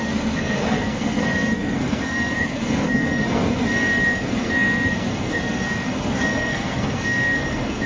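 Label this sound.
backup alarm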